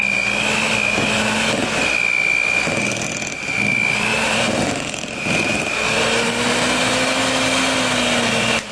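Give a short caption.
Electric hand mixer running, its motor whining steadily as the beaters work softened cream cheese and butter in a bowl.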